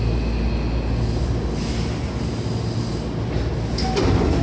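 Hankyu train car's steady low hum, a brief hiss of air about two seconds in, then a sharp clunk with a burst of air about four seconds in: the pneumatic door engine releasing as the car's sliding doors start to open at the station stop.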